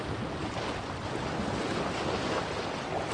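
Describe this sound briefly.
Water rushing and splashing along a sailboat's hull as it sails, a steady wash with wind buffeting the microphone.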